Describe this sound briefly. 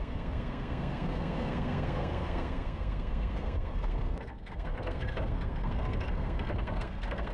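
Suzuki Vitara driving over a rough dirt track: engine running, with tyre and body noise and scattered knocks and rattles.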